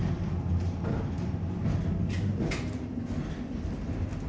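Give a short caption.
Heritage electric tram running along its rails: a steady low rumble.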